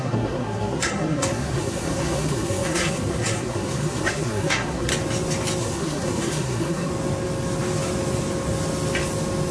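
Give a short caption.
Metal ladle knocking and scraping against a large wok as fried Hokkien mee noodles are stirred and tossed, in irregular clanks over a steady kitchen hum.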